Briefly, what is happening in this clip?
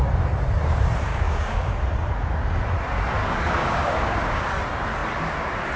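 Widebody jet airliner's engines at takeoff thrust: a loud, deep rumble with a hiss that slowly fades as the aircraft climbs away.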